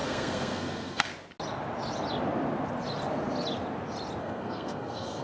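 Steady outdoor background noise with one sharp click about a second in, then an abrupt cut to background noise with small birds chirping repeatedly.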